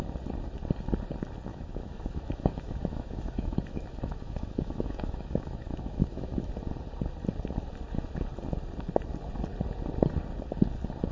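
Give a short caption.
Bubbling lava ambience: a dense, steady stream of low bubbling pops and crackles.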